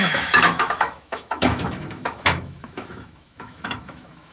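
Shoe being set into a cobbler's sole press and the press's mechanism worked: a string of irregular clunks and clicks, some with a short ring.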